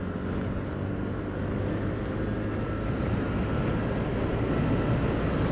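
TVS NTORQ XT scooter's single-cylinder 125 cc engine pulling at full throttle, mixed with wind and road rush, growing slowly louder as the scooter accelerates hard in sport mode.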